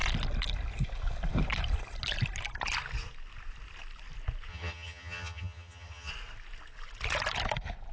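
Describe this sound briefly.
Underwater water noise heard through a camera housing, muffled and low. Irregular knocks and clicks come from a freediver swimming and hauling a spearfishing float line.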